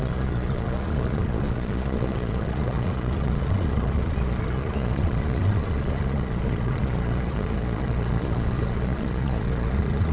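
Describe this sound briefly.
Narrowboat's diesel engine running steadily under way, a low even throb.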